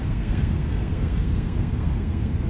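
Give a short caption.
Cabin noise inside a Chevrolet 4500 ARBOC Spirit of Freedom minibus: a steady low rumble from the bus's engine and running gear.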